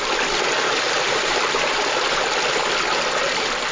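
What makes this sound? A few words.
stream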